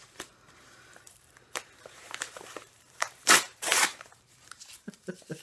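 A mailing package being torn open by hand: scattered crinkling and crackling of packaging, with two loud ripping tears about three and a half seconds in.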